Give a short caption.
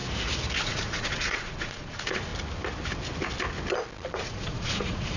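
Light, irregular metallic clicks and scrapes from a 4L80E automatic transmission's clutch housing and splined steel drum as they are lifted out of the case and handled in gloved hands.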